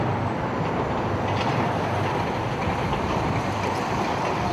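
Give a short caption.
Road traffic going by steadily, with wind noise on the microphone.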